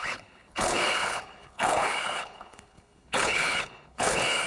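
20-volt cordless impact wrench spinning off the 12 mm nuts that hold the upper strut brace to the strut tower. It runs in about four short bursts roughly a second apart, each with a high whine.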